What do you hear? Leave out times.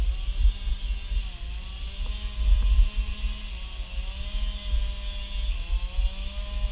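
A small engine running.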